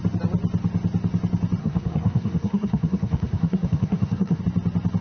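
A Yamaha Soul GT 125 scooter's single-cylinder four-stroke engine idling steadily, with even firing pulses about ten a second.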